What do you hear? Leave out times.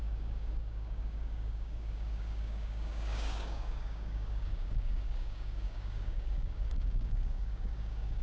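Cabin noise in a moving car on a wet road: a steady low rumble of engine and tyres.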